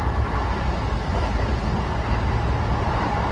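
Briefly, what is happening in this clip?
Cabin running sound of a Kintetsu 9000 series electric train at speed: a steady rumble of wheels on rail.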